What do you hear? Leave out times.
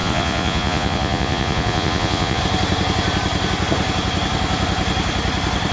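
Large sawmill band saw running steadily as a long wooden plank is fed through the cut. A fast, even mechanical throb from its drive has a thin, steady high whine over it.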